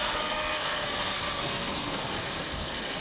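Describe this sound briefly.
Twin-engine jet airliner, a Boeing 757, on low final approach.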